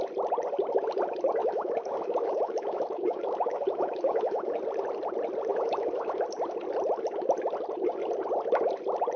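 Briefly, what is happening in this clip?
Continuous aquarium bubbling: a steady, dense fizz of small air bubbles.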